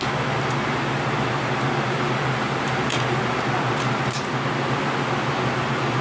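Steady background hiss with a low hum, with a few faint light clicks as scissors are handled and set down on a wooden table.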